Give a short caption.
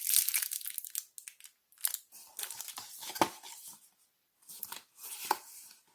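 Handling noise from a plastic wall socket plate with USB ports and a rocker switch, and its packaging.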